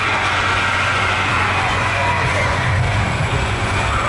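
Junior roller coaster train rolling slowly along its steel track, heard from on board: a steady low hum with a short bump about three seconds in.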